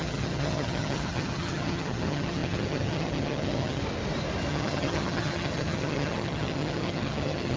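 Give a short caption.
CSX double-stack intermodal train's container well cars rolling past: steady, loud noise of steel wheels running on the rails.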